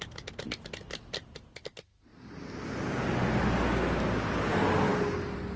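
A small group applauding for about two seconds. After a brief gap, city traffic noise with a low rumble swells up.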